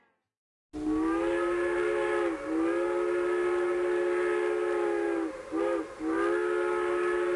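Train whistle sounding a chord of several notes: a long blast starting about half a second in, a short toot, then another long blast that cuts off abruptly.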